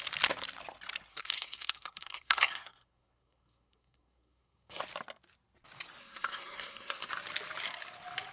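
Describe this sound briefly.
Cardboard toy boxes being torn open by hand and plastic packaging crinkled.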